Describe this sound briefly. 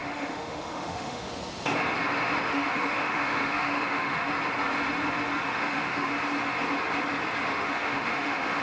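A W11-10X3000 mechanical three-roller plate rolling machine runs, its gearbox driving the bottom rolls as a steel plate is bent between them: a steady mechanical hum with a low steady tone.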